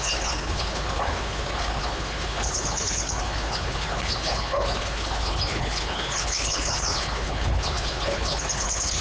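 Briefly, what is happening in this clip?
Steady rain hiss with a bird calling over it.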